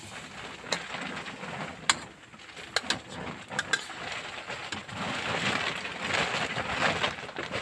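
A metal ladle clinks and scrapes against an aluminium pot as boiled fish soup is dished into a plastic bowl, sharp knocks scattered throughout. Under it runs a steady hiss that swells about five and a half seconds in.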